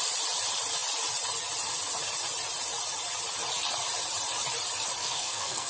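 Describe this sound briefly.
Ground onion, ginger and garlic paste frying in hot oil in a kadhai: a loud, steady sizzle that starts suddenly as the paste hits the oil.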